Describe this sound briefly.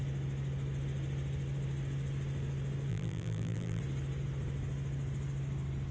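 Light helicopter's engine and rotor drone heard inside the cabin in flight, steady with a strong low hum.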